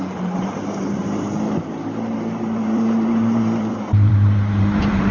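Jet ski engine running steadily as the craft moves off across the water, its pitch rising slightly about two seconds in. About four seconds in it turns suddenly louder and deeper, heard close up.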